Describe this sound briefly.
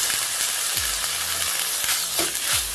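Sliced onions and ginger-garlic paste frying in coconut oil in a steel pan.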